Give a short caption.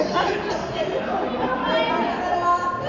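Several people talking over one another in lively overlapping chatter.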